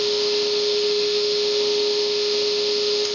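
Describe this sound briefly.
Table saw switched on after a few faint knocks.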